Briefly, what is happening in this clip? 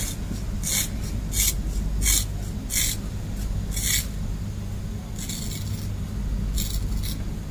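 Scissors cutting through a thick ponytail of long hair.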